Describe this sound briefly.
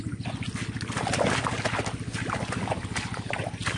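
Splashing and sloshing in shallow muddy water as feet and hands move through it, in many short irregular strokes. A steady low hum runs underneath.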